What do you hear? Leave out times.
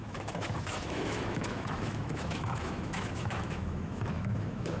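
A basketball bouncing on an outdoor asphalt court during a pickup game: irregular thuds of dribbles and passes, with players' voices now and then.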